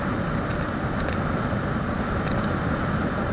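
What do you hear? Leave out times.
Steady rush of wind and tyre noise from a bicycle coasting fast downhill on a paved mountain road.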